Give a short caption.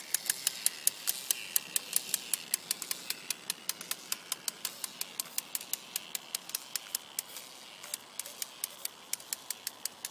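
The geared K'nex-motor drive and paddle wheels of a homemade RC paddle boat running.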